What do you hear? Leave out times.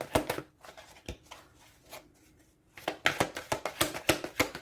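Deck of oracle cards being shuffled by hand.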